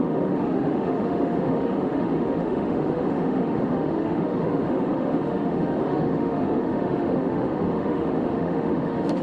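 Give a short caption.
Steady cabin noise of an Airbus A320-214 in cruise: the jet engines and rushing airflow, heard from inside the cabin at a window seat.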